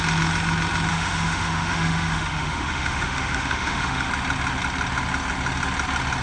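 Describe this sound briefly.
Heavy diesel engines of a dump truck and bulldozer running steadily with a deep, pitched hum.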